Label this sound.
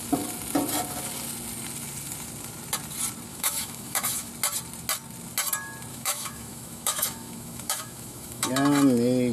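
griddle sizzling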